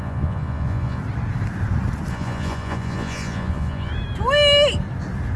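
Steady low wind rumble on the microphone, with a girl's single short, high-pitched cry near the end, rising, held briefly and falling.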